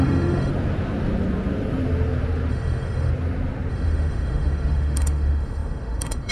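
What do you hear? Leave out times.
A vehicle passes close by.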